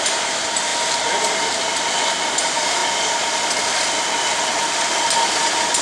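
Canning-line conveyors and machinery running: a loud, even factory din with a steady high hum, and a few scattered light clicks as metal cans knock along the belts.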